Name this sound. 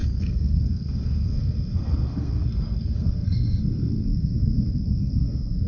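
kayak water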